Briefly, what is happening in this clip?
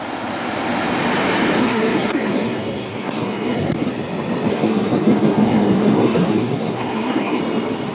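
JR Freight EF65 electric locomotive and its container wagons passing close by at speed, a steady loud rumble with clickety-clack of wheels over rail joints.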